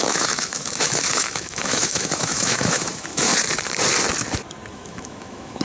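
Footsteps crunching through snow on a track, an irregular crackling with a louder crunch about three seconds in, stopping about four and a half seconds in.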